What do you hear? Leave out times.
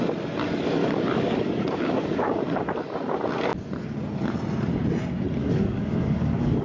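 Several off-road motorcycle and quad bike engines running together, with wind buffeting the microphone.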